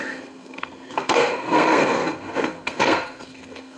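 Wooden roll-up slat top of a Marex Wood Makan 1400 roll table being handled and laid onto its metal frame. The slats rub and rattle, with a sharp wooden knock about a second in, another about three seconds in and a third at the end.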